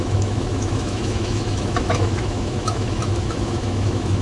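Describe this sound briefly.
Mung bean patties sizzling faintly in shallow oil in a frying pan.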